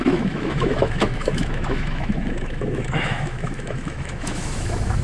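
Steady wind and water noise around a small boat drifting on the open sea, with scattered knocks and taps, most of them in the first second or so.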